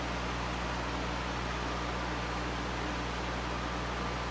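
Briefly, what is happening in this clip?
Steady room tone.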